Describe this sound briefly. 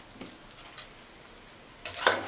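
Steel spatula stirring and scraping fried rice in a nonstick pot over heat, with a light sizzle.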